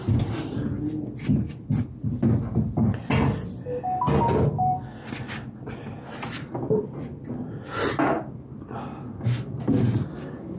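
Wooden dresser drawers and cabinet doors being handled and moved: a string of irregular wooden knocks, bumps and clatters.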